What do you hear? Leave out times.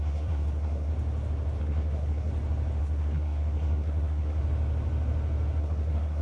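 Alexander Dennis Enviro400 MMC double-decker bus running at speed, heard from inside the passenger saloon: a steady, loud low engine and road drone.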